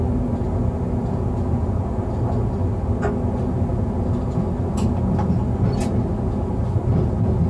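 Cab of a ČD class 854 diesel railcar on the move: a steady low rumble of engine and wheels on the rails. A few short sharp clicks cut through it about two and a half, four and a half and five and a half seconds in.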